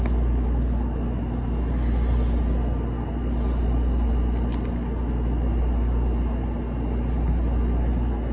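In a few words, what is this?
machine hum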